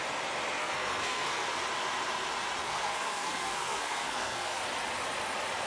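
Steady noise inside a semi truck's cab as the truck rolls slowly through a parking lot, an even hiss with little rumble.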